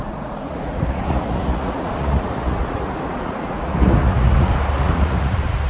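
Sea surf washing on the shore, with wind blowing across the microphone. It grows louder about four seconds in.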